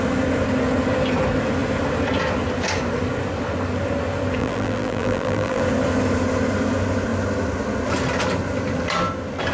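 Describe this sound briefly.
Caterpillar 320D L long-arm excavator's six-cylinder diesel engine running steadily while it digs soil.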